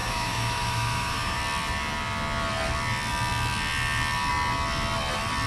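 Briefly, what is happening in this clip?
Electric pet hair clipper running with a faint, steady buzz, its pitch sagging briefly a couple of times.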